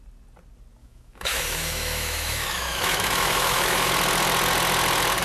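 Cordless impact driver boring into wood blocking with a paddle bit, its hammer mechanism working under load. It starts suddenly about a second in and then runs loud and steady.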